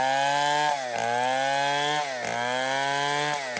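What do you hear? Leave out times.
Stihl 070 two-stroke chainsaw cutting merbau timber at full throttle.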